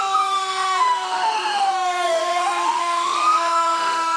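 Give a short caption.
Fire truck sirens sounding as the trucks pass.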